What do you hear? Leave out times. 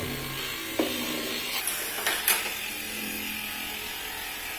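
Small DC motor of a homemade soda-can boat whirring steadily as it drives its propeller through bathtub water.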